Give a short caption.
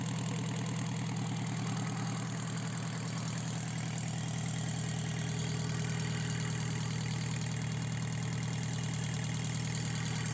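Mitsubishi K4D four-cylinder diesel engine running on a test stand, idling steadily.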